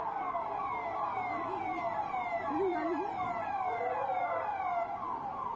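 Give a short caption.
Police vehicle sirens on the fast yelp setting.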